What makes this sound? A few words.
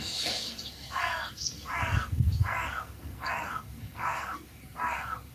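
washing machine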